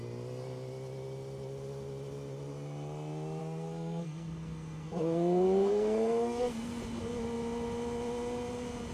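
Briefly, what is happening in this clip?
Yamaha sport bike engine heard from the rider's helmet camera while riding.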